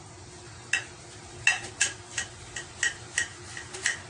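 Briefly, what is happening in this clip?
A kitchen knife slicing through a pan-fried ampalaya (bitter gourd) omelette on a ceramic plate.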